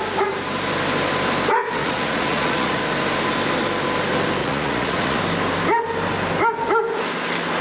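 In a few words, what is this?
dog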